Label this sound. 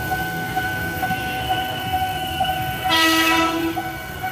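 commuter train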